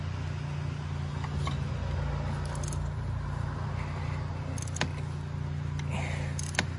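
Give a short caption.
A few isolated sharp metallic clicks and knocks from a ratchet on a long extension with a spark plug socket, loosening a tight spark plug. They sit over a steady low hum.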